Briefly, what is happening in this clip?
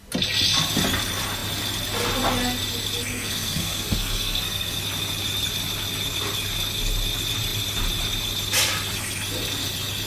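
Miele Supertronic front-loading washing machine taking in water.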